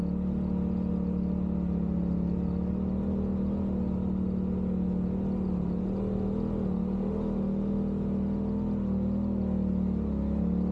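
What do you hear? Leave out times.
Side-by-side UTV engine running at a steady, slightly varying pitch.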